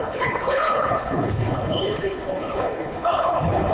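Basketball game on a gym's hardwood court: the ball bounces with low thumps about one and a half seconds in and again near the end, amid short high sneaker squeaks and voices echoing in the large hall.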